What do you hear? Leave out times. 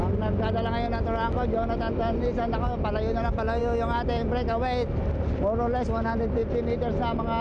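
Steady low rumble of wind and a motor on a camera moving along the road.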